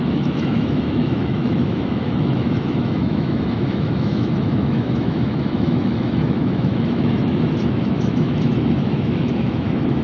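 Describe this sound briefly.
Steady rumble of a Nozomi Shinkansen bullet train at high speed, heard from inside the passenger cabin.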